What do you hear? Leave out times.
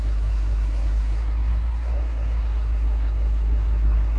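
A large engine running close by, a loud steady low rumble with a humming tone, broken by a couple of sharp knocks.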